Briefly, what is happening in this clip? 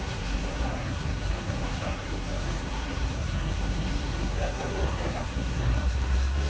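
Street traffic rumbling steadily, with faint voices.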